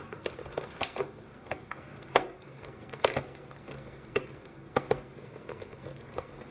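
Screwdriver clicking and tapping on a screw and the plastic back case of a GE portable radio as a screw is worked out: irregular sharp clicks, a few a second at times, the loudest about two seconds in. A faint steady low hum lies under it.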